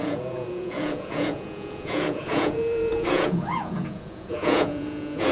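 Home-built CNC spline-shaping machine cutting the splines of a front drive shaft: the tool makes repeated short scraping strokes along the shaft, each taking off a few hundredths of a millimetre. Between strokes the stepper motors hum in steady tones.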